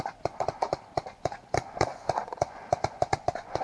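Rapid paintball marker fire: a fast, slightly uneven string of sharp pops, about six a second.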